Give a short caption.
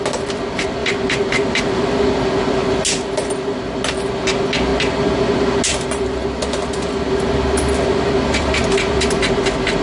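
Hammerstone striking the edge of a stone biface during knapping: sharp clicks of stone on stone at irregular intervals, some single blows and some quick runs of light taps, over a steady hum.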